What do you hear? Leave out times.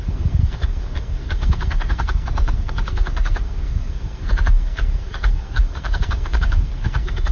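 Felting needle stabbing wool fibres into a foam mat: runs of fast, light ticks with short pauses between them.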